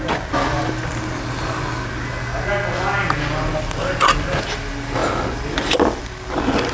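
A square steel tube and hand tools being handled on a wooden workbench, with a couple of sharp knocks near the middle, over faint talk and a low steady hum.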